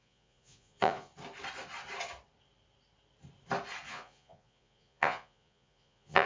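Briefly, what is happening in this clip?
Chef's knife cutting peeled grapefruit on a wooden cutting board: several separate cutting strokes, each a short scraping rasp of the blade through the fruit and against the board.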